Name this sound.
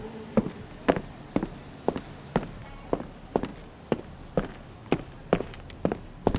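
footsteps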